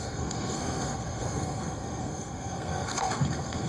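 A kayak on a PVC kayak cart being moved over pavement: a faint steady rolling and handling noise, with a sharp knock about three seconds in and a lighter one just after.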